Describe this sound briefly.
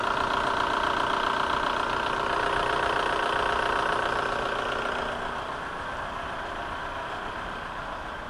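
VW 1.9L ALH TDI four-cylinder turbodiesel engine idling steadily at operating temperature, coolant holding at 90 °C as the thermostat starts to open.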